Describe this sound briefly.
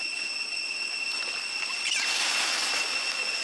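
Steady high-pitched insect drone, with leaves and twigs rustling as a young macaque moves through the branches.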